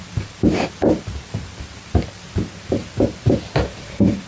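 About a dozen soft, irregularly spaced taps and thumps, a few of them sharper than the rest.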